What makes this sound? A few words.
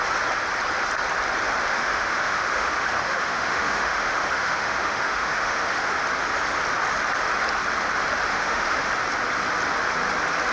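river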